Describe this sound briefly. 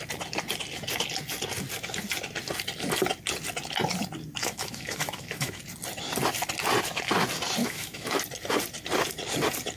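A dog eating chicken, lentils, rice and wheat puffs from a bowl: irregular crunching and chewing, with sharp clicks scattered throughout.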